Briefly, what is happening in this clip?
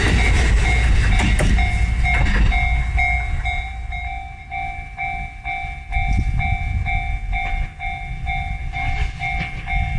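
Level-crossing warning bell ringing in steady repeated dings.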